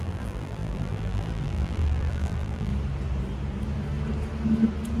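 Steady low rumble of street traffic, growing louder about two seconds in.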